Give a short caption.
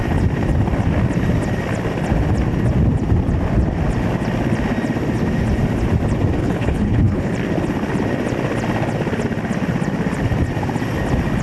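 Indian Air Force Mil Mi-17 helicopter running on the ground, its turboshaft engines giving a steady high whine over the rotor.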